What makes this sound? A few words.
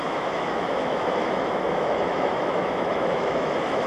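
jet engine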